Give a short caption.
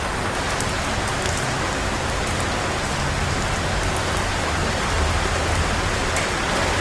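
Steady storm rainfall, with sharp drop ticks here and there.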